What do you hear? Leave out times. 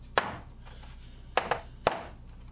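Claw hammer tapping wooden window trim up into place against the window frame.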